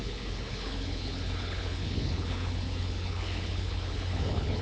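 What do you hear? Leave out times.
TIG welding a carbon steel pipe joint: a steady low electrical hum with a faint hiss while the arc burns, without a break.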